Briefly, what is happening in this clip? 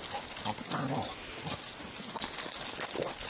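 Dogs play-fighting, growling.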